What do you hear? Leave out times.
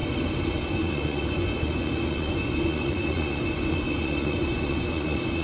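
Rooftop HVAC unit running with a steady mechanical hum: a low drone carrying several steady high tones.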